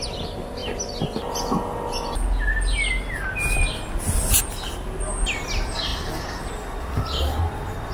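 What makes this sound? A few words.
bird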